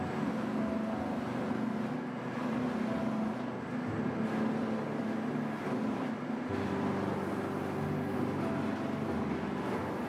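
Drum sander running steadily, a wooden cricket bat pressed against the spinning sanding drum and being sanded.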